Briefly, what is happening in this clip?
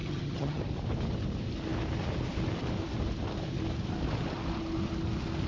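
Wind buffeting the microphone over water rushing and splashing along a Hobie 16 catamaran's hull as it sails at speed through chop. A steady hum comes and goes throughout.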